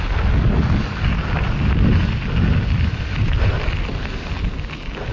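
Wind buffeting an action camera's microphone while a Giant Revel mountain bike rolls over a rough dirt trail, its tyres crunching and the bike rattling.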